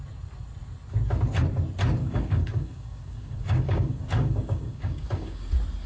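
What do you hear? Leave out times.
Footsteps thudding on a wooden floor, and knocks and clinks of an aluminium pot, its lid and a ladle being handled on a cast-iron wood-burning stove.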